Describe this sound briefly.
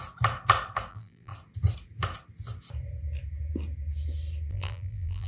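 Chef's knife slicing grilled chicken breast on a wooden cutting board.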